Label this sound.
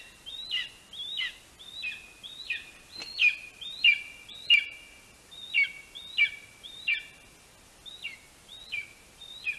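eagle chick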